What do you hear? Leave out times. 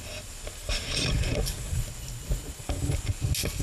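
Irregular knocks, rattles and low rumbling from a mountain bike and its mounted action camera jolting over a rough, leaf-covered dirt trail.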